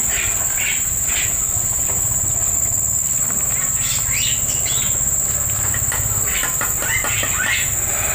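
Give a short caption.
Steady high-pitched insect drone, with scattered light taps and a few short chirps over it.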